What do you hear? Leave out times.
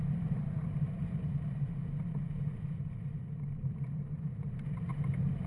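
Wind rushing over a glider-mounted camera microphone in hang glider flight: a steady low rumble of airflow, with a couple of brief knocks.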